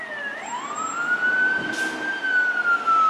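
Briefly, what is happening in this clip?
Sirens of several fire apparatus responding code 3, wailing in overlapping rising-and-falling sweeps.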